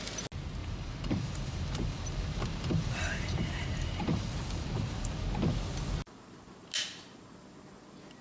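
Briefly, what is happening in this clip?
Heavy rain on a car heard from inside the cabin, over a low rumble of the car and traffic with a few dull knocks.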